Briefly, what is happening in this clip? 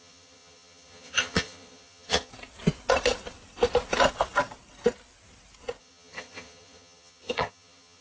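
Scattered metallic clicks and knocks from a Honda CD 70's front drum-brake plate and cam lever being handled and fitted by hand.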